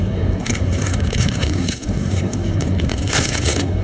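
Trading card pack wrapper crinkling and tearing as the pack is opened, in irregular rustles with a sharp click about two seconds in and the loudest rustle a little after three seconds.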